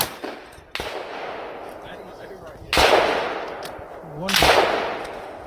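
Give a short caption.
About eight gunshots from a shooter working through a course of fire, at an irregular pace with some shots in quick pairs. Each shot has a long echoing tail.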